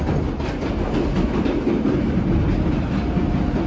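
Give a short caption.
CTA Brown Line "L" train running between stations.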